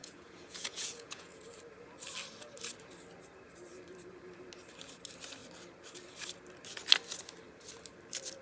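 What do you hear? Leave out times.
Card journal pages and paper being handled on a sheet of brown paper.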